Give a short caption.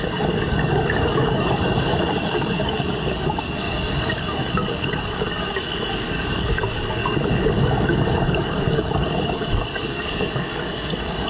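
Scuba diver breathing through a regulator underwater.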